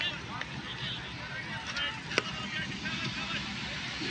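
GEU-20 diesel-electric locomotive approaching from a distance: a low steady rumble. Many short high chirps sound over it, with one sharp click about two and a half seconds in.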